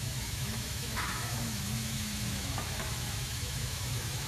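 Food sizzling on a hibachi teppan griddle over a steady low hum, with two brief clatters, about a second in and near the end.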